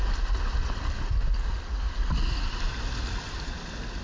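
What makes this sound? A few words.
water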